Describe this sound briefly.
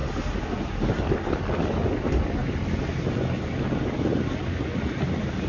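Steady low rumble of a ferry's engine with wind blowing across the microphone on the open deck.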